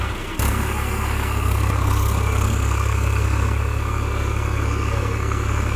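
Massey Ferguson tractor's diesel engine running with a steady low drone, getting abruptly louder about half a second in.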